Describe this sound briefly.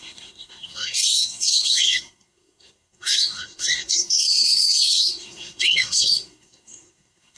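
A pair of lovebirds mating.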